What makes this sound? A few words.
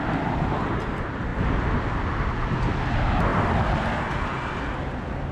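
car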